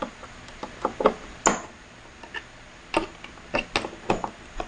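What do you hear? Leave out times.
Irregular small clicks and taps of a screwdriver working loose the metal screws that hold a jet ski's side sponson to the hull.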